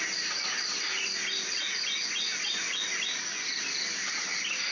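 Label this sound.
insects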